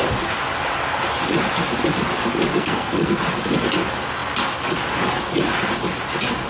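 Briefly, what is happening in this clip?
Greens and pork sizzling in a 50 cm wok over a gas burner while a metal ladle stirs and scrapes them.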